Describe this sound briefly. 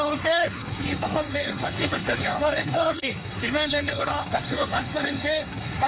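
A man speaking Telugu at length, addressing a microphone, with road traffic behind him.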